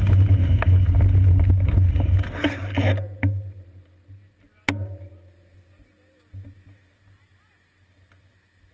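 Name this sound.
wind noise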